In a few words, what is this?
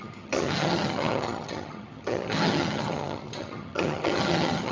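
pull starter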